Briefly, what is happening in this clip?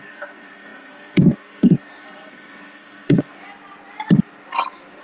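Computer keyboard keys struck one at a time with slow, irregular pauses, about eight separate clicks, over a faint steady low hum.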